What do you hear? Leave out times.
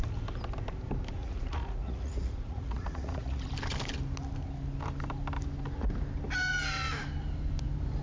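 Fishing rod and baitcasting reel being handled and reeled in.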